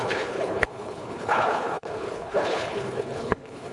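Indistinct background hubbub in a large, echoing church interior, broken by two sharp clicks, one about a second in and one near the end. After each click the sound level drops abruptly.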